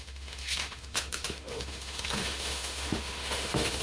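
Clear plastic shrink wrap being pulled off a large cardboard box, crinkling steadily, with several sharp snaps about a second in and again near the end.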